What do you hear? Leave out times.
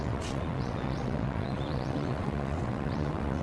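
Outdoor ambience: a steady low rumble with scattered faint, short, high bird chirps throughout.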